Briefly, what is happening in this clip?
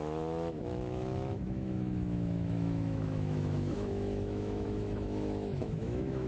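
Ducati Hypermotard 821 SP's Testastretta L-twin through a full Termignoni exhaust with dB eater, heard onboard while riding. The engine note climbs under throttle and drops at each gear change or roll-off, over and over along a twisty climb.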